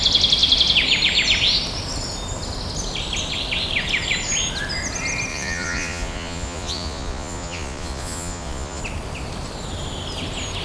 Bonaforth, Höllegrundsbach Deutschland - Höllegrundsbach 02 no water during summer
recording in the dry creek bed of the Höllegrundsbach. There is no water during summer or like now hot spring.